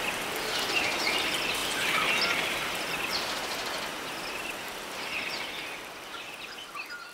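Small birds chirping in short, scattered calls over a soft outdoor hiss, fading out near the end.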